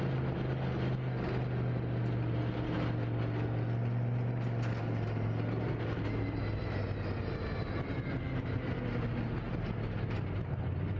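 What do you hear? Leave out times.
Engine of a Spec Sportsman dirt race car heard from inside the cockpit, running hard around the track. Its pitch rises and falls through the turns.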